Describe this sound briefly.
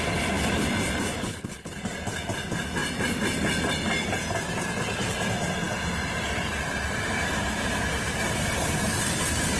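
Two coupled VL10U DC electric locomotives hauling a freight train.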